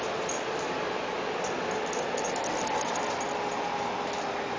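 Hairless kittens' claws scratching and clicking on a carpeted cat tree and blanket as they play: a scatter of light sharp clicks, thickest about one and a half to three and a half seconds in, over a faint steady hum.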